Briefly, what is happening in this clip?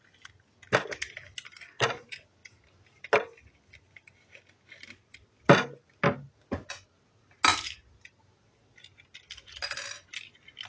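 Screwdriver turning small screws in a plastic toy train car and the plastic parts being handled and pulled apart.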